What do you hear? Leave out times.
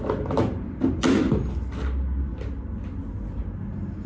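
Kitchen knocks and clatters: three sharp knocks.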